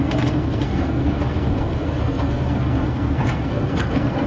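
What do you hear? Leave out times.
A Farmall tractor's four-cylinder engine running steadily under load as it pulls a loaded manure spreader wagon.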